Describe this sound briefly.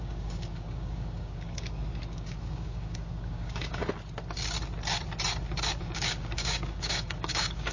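A steady low rumble runs throughout.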